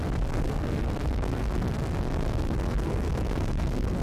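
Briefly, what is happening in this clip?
Light biplane's engine and propeller running steadily in cruise flight, with wind rushing over a wing-mounted microphone. The sound is loud and unchanging, with heavy low rumble.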